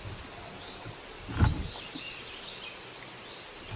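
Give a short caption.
Underwater ambient noise heard through a diving camera's housing: a steady soft hiss.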